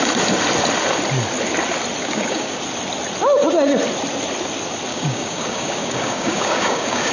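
River water running over a steady background, with light splashing from people in the pool. About three seconds in, a short call rises and falls in pitch; it is the loudest sound.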